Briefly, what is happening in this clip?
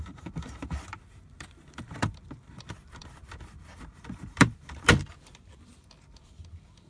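Irregular plastic clicks, knocks and rattles as a plastic trim tool pries the rear center-console air-vent trim panel of a BMW E90 3 Series away from its retaining clips.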